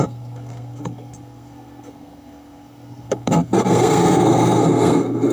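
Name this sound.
phone handling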